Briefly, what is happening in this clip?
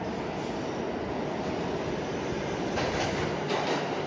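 New York City subway train running, heard from inside the car: a steady rumble of wheels on rail with clicks over the rail joints.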